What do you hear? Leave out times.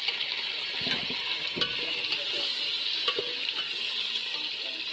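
Raw chicken pieces sizzling as they fry in hot ghee with browned onions in an aluminium pot, while a steel spoon stirs them and clicks against the pot now and then.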